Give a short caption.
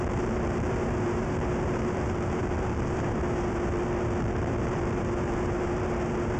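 Snowmobile driving at a steady cruising speed: a constant engine drone that holds one pitch, over a loud, even rushing noise, with no revving or let-up.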